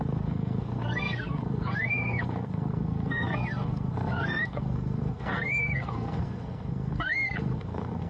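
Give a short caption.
Newborn Siberian kittens mewing.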